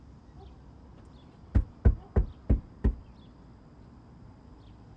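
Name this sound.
door knock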